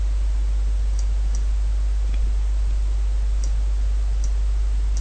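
Computer mouse clicking a handful of times, short sharp clicks scattered across a few seconds, over a steady low electrical hum that is the loudest thing throughout.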